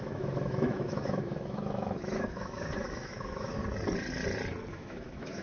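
Shifter go-kart engine running as the kart drives along, with wind rushing over the helmet-mounted microphone.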